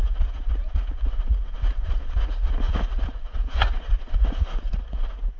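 A person running on dirt and grass: a quick, irregular run of footfalls, with gear and the body-worn camera jostling and a low rumble on the microphone.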